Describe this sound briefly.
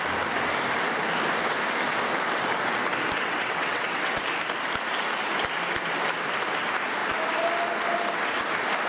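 Audience applauding steadily and continuously.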